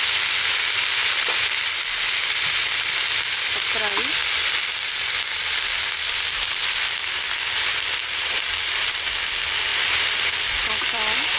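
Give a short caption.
River snails frying in a large metal wok, a steady sizzle.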